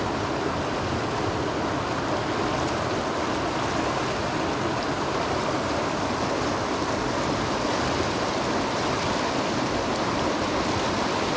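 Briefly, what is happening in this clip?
River current rushing over rocks and boulders, a steady, even rush of flowing water.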